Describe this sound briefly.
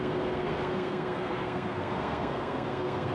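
Jet airliner's engines passing: a steady rushing noise with a held humming tone.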